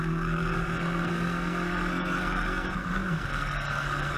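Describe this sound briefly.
In-car sound of a Spec Racer Ford's four-cylinder engine at racing speed, with a steady rush of wind and road noise.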